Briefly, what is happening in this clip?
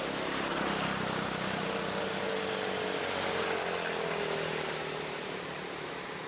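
A motor vehicle passing close by.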